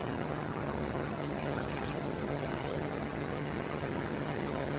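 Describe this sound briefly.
Fast river water rushing and swirling past a stony bank, a steady, even rush.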